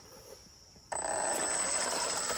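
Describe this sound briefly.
Electric RC car driving on asphalt: a motor and drivetrain whine mixed with tyre noise, dying away.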